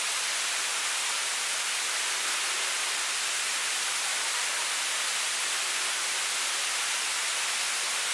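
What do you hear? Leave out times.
Waterfall: a steady, even rush of falling water that holds the same level throughout, with no pitch to it.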